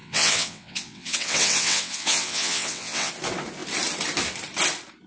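Plastic bag of frozen fries crinkling and rustling as it is handled and folded, a run of irregular crackles that pauses about five seconds in.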